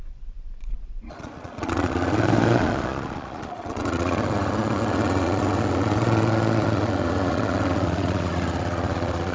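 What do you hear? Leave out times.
A few short duck quacks.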